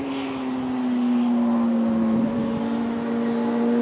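Sport motorcycle engine approaching from a distance, its steady note growing louder, with a brief dip about two and a half seconds in.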